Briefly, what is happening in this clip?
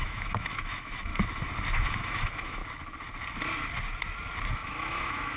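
Dirt bike engine running under varying throttle as the bike rides over rocky trail, with frequent knocks and clatter from rocks and the bike's chassis.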